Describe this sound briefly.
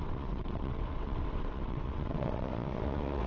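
Honda Click 125i scooter with an aftermarket exhaust pipe and CVT tune, running flat out at about 100 km/h. The engine note holds steady under a heavy rush of wind on the microphone.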